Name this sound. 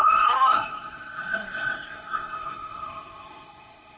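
siren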